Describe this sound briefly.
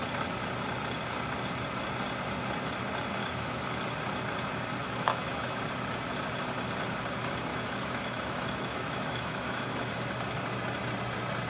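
Small milling machine starting up and running steadily while an end mill takes another pass around the hex flats of a muzzleloader breech plug.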